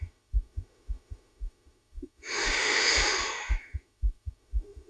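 A person breathing slowly and audibly: one long breath of about a second and a half near the middle and a fainter one near the end, with faint low thumps underneath.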